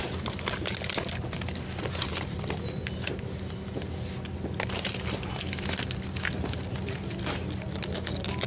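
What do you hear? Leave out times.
Belts being handled on a store display rack: plastic belt hangers clicking and rattling against one another, with metal buckles and a chain belt jingling, in irregular flurries of small clicks and rustles over a steady low hum.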